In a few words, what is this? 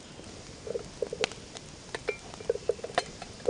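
knife chopping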